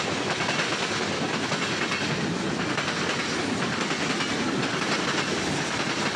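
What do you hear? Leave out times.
CN freight train's tank cars and covered hoppers rolling past close by, a loud, steady rumble with the wheels clicking over the rail joints.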